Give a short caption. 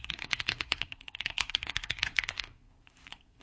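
Steady fast typing on a 65% mechanical keyboard with lubed Ashkeebs Alexandrite long-pole linear switches, fitted in a QwertyKeys QK65 with an FR4 plate, foam and ABS keycaps.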